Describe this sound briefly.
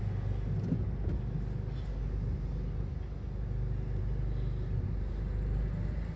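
Steady low rumble of a stationary car's idling engine heard from inside the cabin.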